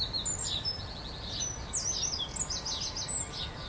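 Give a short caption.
Small birds chirping and singing, with repeated quick runs of high falling notes over a steady low background hum.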